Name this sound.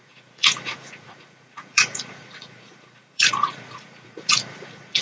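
fork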